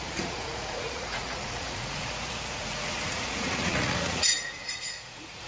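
Steady background noise of a busy hall, with a low rumble swelling about three and a half seconds in that cuts off abruptly; the steady noise returns near the end.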